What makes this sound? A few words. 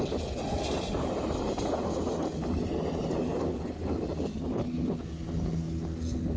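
wind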